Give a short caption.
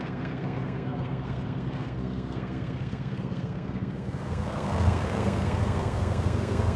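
Several radial-engine propeller planes flying overhead in formation: a steady engine drone whose pitch bends as they pass.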